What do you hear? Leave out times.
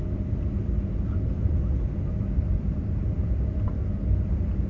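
Steady cabin noise of a Boeing 757-300 taxiing after landing: a low, even rumble from the wheels rolling on the concrete and the jet engines at idle, with a few steady hums over it.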